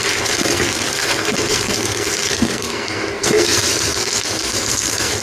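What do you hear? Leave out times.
Vegetable pancake batter sizzling in oil on a nonstick griddle.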